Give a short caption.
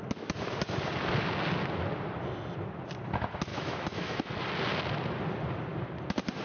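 Aerial fireworks shells bursting in quick succession: many sharp bangs and cracks over a continuous rumble.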